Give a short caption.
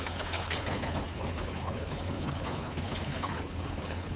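Kobelco excavator's diesel engine running steadily under load as the bucket digs into hard black sand and stones.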